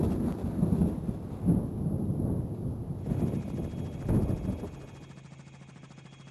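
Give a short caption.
Thunder rumbling and crackling in loud, irregular peals.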